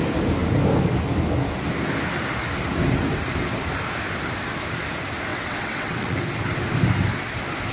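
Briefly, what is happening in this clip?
Steady rain falling on the trees, with thunder rumbling.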